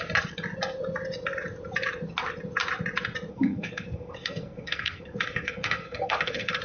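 Irregular light metallic clicks and taps of a hand tool working on a Bosch-type inline diesel injection pump, over a faint steady hum.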